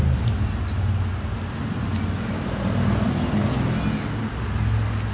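Low, steady motor hum with a rumble, swelling and easing a little in level, with a few faint clicks.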